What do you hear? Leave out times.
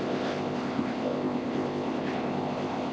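A long freight train of tank wagons and container wagons passing through at speed, its wheels clattering over the rail joints with a steady heavy rumble.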